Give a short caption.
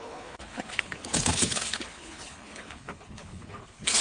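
A car tyre rolling slowly over small objects on asphalt and crushing them, in several short clips cut together: bursts of crunching and cracking.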